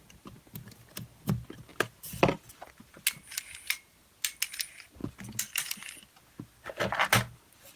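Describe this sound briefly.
Small irregular clicks, taps and knocks of hands and tools working on the parts of an opened cassette Walkman.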